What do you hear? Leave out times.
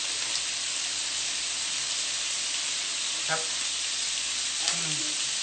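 Sliced meat and fish cake sizzling steadily on a tabletop grill plate, fat spattering in a continuous hiss.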